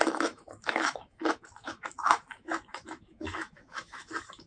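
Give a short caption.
Close-miked crunchy chewing of raw vegetables: crisp crunches in repeated bursts of bites, with softer wet chewing between.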